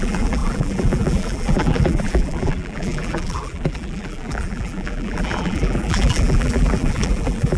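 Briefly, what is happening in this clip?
Mountain bike riding fast down a dirt singletrack: rumbling tyre noise and wind buffeting the microphone, with frequent clicks and rattles from the bike over bumps.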